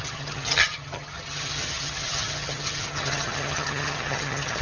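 Sauce in a wok, water over fried mince with tianmianjiang and doubanjiang, heating toward a simmer with a steady bubbling hiss that grows a little louder about two seconds in. A single sharp clink about a second in.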